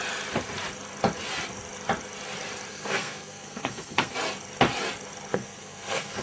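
Chalk writing on a blackboard: faint, short scratching strokes at irregular intervals as letters are drawn.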